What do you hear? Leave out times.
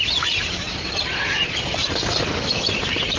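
A flock of galahs calling, many overlapping screeching calls without a break.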